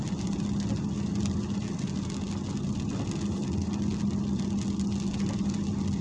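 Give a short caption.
Car engine and tyre noise heard from inside the cabin on a wet road.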